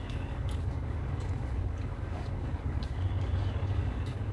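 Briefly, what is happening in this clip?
A steady low rumble carries through, with a few soft clicks of chewing and of fingers tearing luchi on top of it.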